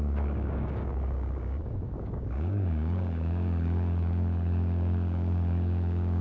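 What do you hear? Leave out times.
Toyota HJ45 Land Cruiser engine running at steady road speed, heard from on board the moving vehicle.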